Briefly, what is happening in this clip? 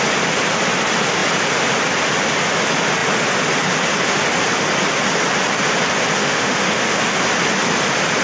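Waterfall plunging onto rocks into a white-water mountain stream: a steady, unbroken rush of falling and churning water.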